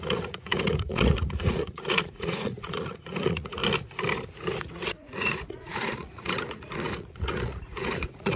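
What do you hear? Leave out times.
Wooden butter churn worked by hand through curd.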